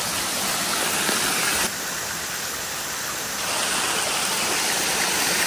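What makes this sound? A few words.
water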